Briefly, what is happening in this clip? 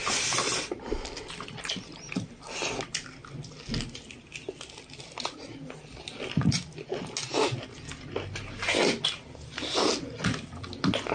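Close-up eating sounds of two people eating rice and meat with their hands: chewing, lip-smacking and fingers working food on a steel plate, heard as many small sharp clicks.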